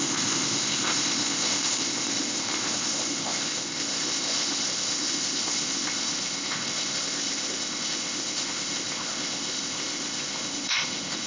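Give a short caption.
Food frying in oil in a pan on a stove.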